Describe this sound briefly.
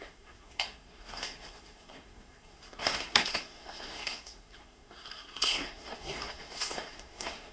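Close-up chewing of thin flat-cut potato chips: irregular crisp crunches in clusters. A foil chip bag crinkles as a hand reaches in.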